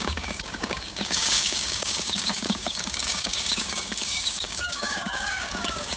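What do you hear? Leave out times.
Pekin ducklings peeping and pecking feed from a stainless steel bowl, their bills clicking on the metal.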